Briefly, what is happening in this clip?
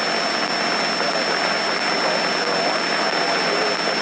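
Steady cabin noise of a Mooney single-engine airplane in cruise, heard through the headset intercom as an even hiss with a thin high-pitched whine and faint regular ticks.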